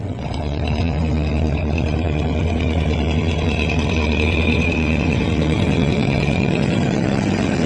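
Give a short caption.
A jeep's engine running at low speed as the jeep creeps over fresh tarmac.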